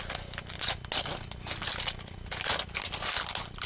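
A small plastic earring packet being handled and pried open by hand: irregular crinkling with sharp clicks and taps, the loudest about a second in.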